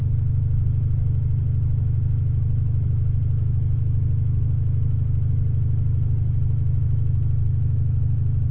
Mont-Saint-Guibert, Belgique - The dump
This is the biggest dump of Belgium. A factory is using gas coming from the garbages in aim to produce electricity. Recording of the boiler.